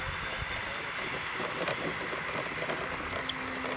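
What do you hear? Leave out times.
Large electric RC model airplane (Gee Bee Senior Sportster with a brushless outrunner motor) running under power: a steady propeller whoosh.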